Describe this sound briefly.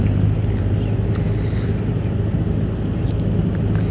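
Steady low engine hum, an unseen motor running continuously without change in pitch, with a few faint short high chirps over it.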